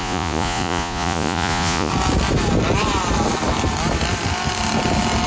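Chainsaw engines running and revving, their pitch wavering up and down, with wind rumbling on the microphone.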